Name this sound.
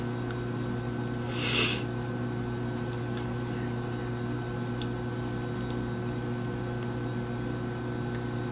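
electrical hum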